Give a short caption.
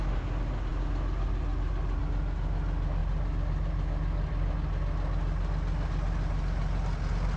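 Zetor 16145 Turbo Intercooler tractor's turbocharged six-cylinder diesel engine running steadily with a low, even drone as the tractor drives through the field.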